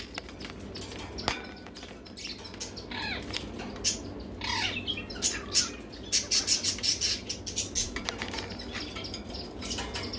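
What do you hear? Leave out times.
Ringneck parakeet pecking and scraping at the phone with its beak right against the microphone: a run of close, uneven clicks, taps and rustles, with a few short bird chirps.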